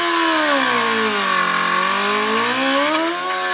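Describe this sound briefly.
Angle grinder grinding on a steel pipe at its welded flange.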